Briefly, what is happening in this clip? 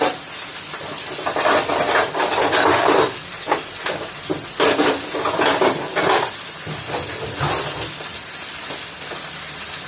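Eggplant, zucchini and peppers frying in oil in a pan, a steady sizzle.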